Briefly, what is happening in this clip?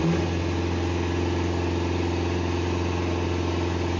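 Scania truck's diesel engine revved up from idle and held at steady high revs while it works the side loader's hydraulic crane.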